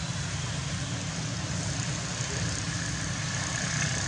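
Steady low rumble of an engine running at idle.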